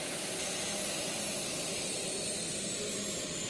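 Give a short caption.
Model jet turbines of a radio-controlled McDonnell Douglas MD-11 running as the model taxis on the runway.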